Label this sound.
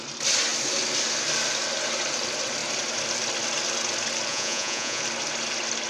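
frying onions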